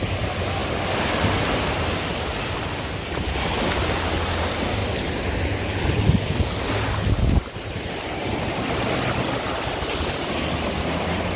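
Sea surf washing in and wind buffeting the microphone, a steady loud rush with a low hum underneath; it swells twice and then drops off sharply a little past halfway.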